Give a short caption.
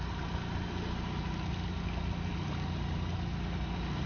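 Yamaha outboard motor running steadily at trolling speed.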